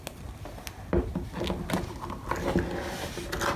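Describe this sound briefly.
A child's fingers prying open a surprise egg's plastic toy capsule: scattered small plastic clicks and soft rustling of handling.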